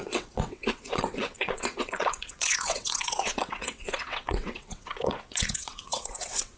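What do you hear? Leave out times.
Close-miked chewing and biting of a blueberry tart: many small, irregular crunches of the crisp pastry shell mixed with soft wet mouth sounds, with fresh bites crackling louder now and then.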